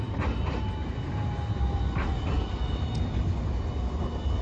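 Hiroshima Electric Railway articulated low-floor tram passing close on a curve: a steady low rumble from its running gear, with a few sharp clacks from the wheels and a faint falling whine.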